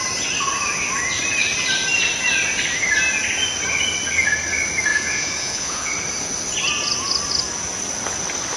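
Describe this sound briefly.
Tropical forest ambience.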